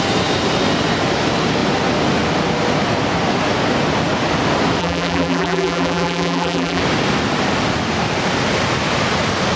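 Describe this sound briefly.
McDonnell Douglas MD-83's rear-mounted Pratt & Whitney JT8D turbofans spooling up for takeoff.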